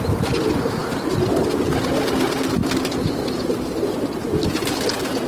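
A loft full of domestic pigeons cooing together, a continuous low burbling, with scattered sharp clicks and taps, one louder about two and a half seconds in.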